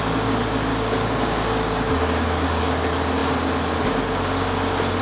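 Drill press running with a wire wheel in its chuck, a workpiece held against the spinning wheel: a steady motor hum under an even hiss of the wire brushing.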